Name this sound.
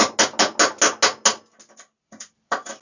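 hammer and chisel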